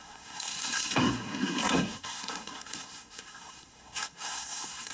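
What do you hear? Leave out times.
Hands pressing and squeezing slime, giving irregular bursts of crackling and popping, with quiet pauses between.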